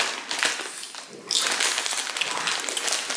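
Grocery bags and plastic packaging rustling and crinkling as groceries are unpacked, with light taps of items set down on the counter.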